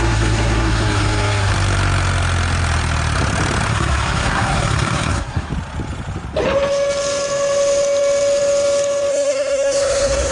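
Miniature tractor's engine running with a low rumble and hiss as it tows a loaded tipping trailer. About six seconds in, a steady high-pitched motor whine starts as the tipper bed lifts to dump. The whine stops briefly near the end, then starts again.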